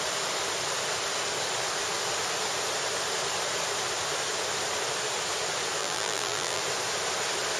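Steady, even rush of falling water from a mountain waterfall and its stream.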